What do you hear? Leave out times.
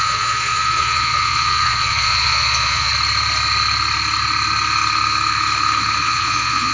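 A homemade 24-volt DC water pump running off a battery.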